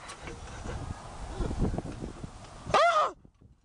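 A brief laugh, then low rumbling wind and handling noise on the microphone of a fast-moving handheld camera, then a loud, short vocal cry about two and a half seconds in that cuts off abruptly.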